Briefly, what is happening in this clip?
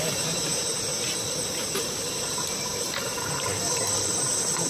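Steady, high-pitched drone of insects chirring.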